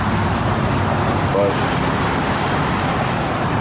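Steady road traffic noise from cars passing on a multi-lane road, with a man's single brief word about one and a half seconds in.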